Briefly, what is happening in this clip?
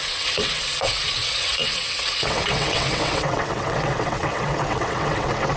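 A kitchen knife chopping radish on a cutting board in irregular knocks.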